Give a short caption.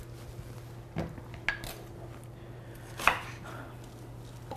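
Kitchen knife knocking on a cutting board while slicing a red onion: scattered, irregular knocks.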